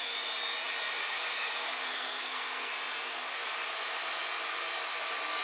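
DeWalt D28730 abrasive chop saw cutting through a steel bar: the cut-off wheel grinds steadily into the metal over the steady hum of the motor.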